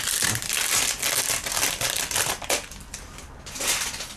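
Thin plastic LEGO parts bags being torn open and crinkled by hand. A dense crackling runs for about the first two and a half seconds and ends in a sharp snap, then fainter rustling follows.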